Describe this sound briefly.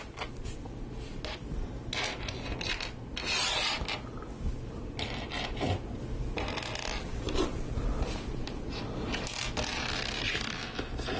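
Plastic Lego Technic parts being handled and fitted together: scattered small clicks and rattles, with a few longer stretches of plastic rubbing and scraping.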